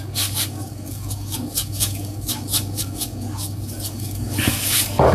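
Table salt shaken from a canister's pour spout into a split lemon being stuffed for preserved lemons, a run of short hisses about three a second. About five seconds in, a single sharp knock with a short ringing tone.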